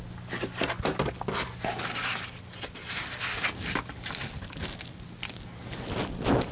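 Hands handling objects on a wooden workbench: scattered clicks and rustling, with a louder knock about six and a half seconds in, over a faint steady low hum.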